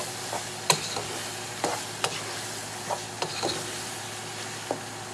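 Ground beef frying in a pot as it is stirred with a spoon, the spoon giving about eight sharp clicks and knocks against the pot at uneven intervals.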